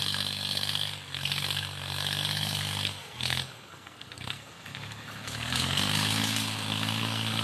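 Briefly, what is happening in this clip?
An engine running and being revved up and down over and over, its pitch stepping between a few steady speeds.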